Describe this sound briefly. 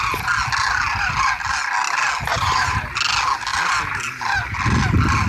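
A large flock of long-necked wading birds, such as cranes, calling in flight: many short overlapping calls.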